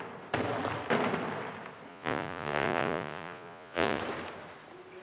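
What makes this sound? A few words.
fireworks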